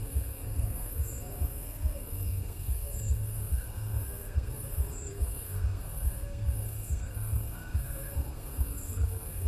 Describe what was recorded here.
...night sounds and voices from at least two bars in the neighbourhoods…. Night birds and insects and Binga’s dogs tuning in...